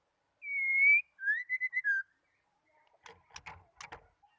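Female white-rumped shama whistling: one clear, slightly rising whistle, then a quick warbling phrase of several slightly lower notes. A handful of short, rough clicks follow near the end.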